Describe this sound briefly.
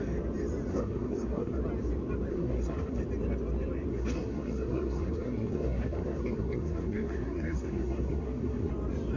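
Steady, loud cabin noise of an airliner in flight, a constant deep rumble of engines and rushing air, with indistinct passenger voices in the background.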